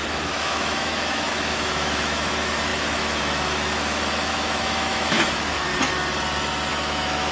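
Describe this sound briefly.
Kubota KX165 mini excavator's diesel engine running at a steady speed as the machine raises its boom and swings its upper structure.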